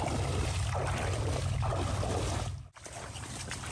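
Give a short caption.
A small boat's motor running with a steady low hum, over water and wind noise.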